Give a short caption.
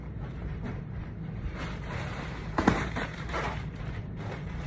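Scattered handling noises as someone gathers up sneaker packaging: soft rustles and knocks.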